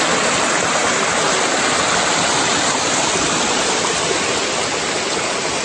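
Small forest stream spilling down a little waterfall over rocks: a steady rush and splash of falling water, easing slightly toward the end.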